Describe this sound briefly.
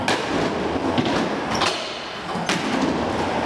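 Skateboard wheels rolling on a wooden bowl, a continuous rumble that swells and fades as the skater carves up and down the walls. Several sharp clacks of the board hitting the deck or coping cut through it.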